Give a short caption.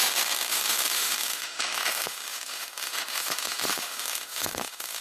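MIG welding arc on aluminum, fed from a spool gun: a crackling hiss with scattered sharp pops.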